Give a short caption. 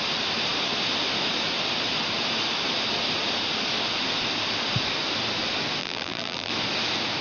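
Steady rushing of water from a creek waterfall, heard as an even hiss.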